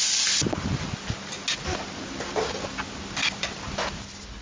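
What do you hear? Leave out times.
Air rushing out of a mountain-bike tyre as its bead is pushed off the tubeless rim.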